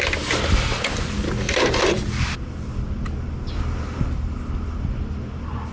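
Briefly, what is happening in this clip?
Rustling and light knocks as a DVD player and table items are handled, with a body-worn camera rubbing, over a steady low hum.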